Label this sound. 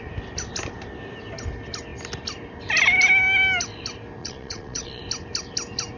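cat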